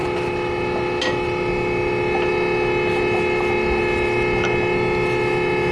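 A steady hum of several tones, with one sharp click about a second in and a few faint ticks, as a screwdriver turns the drain screw back into an outboard's lower-unit gearcase.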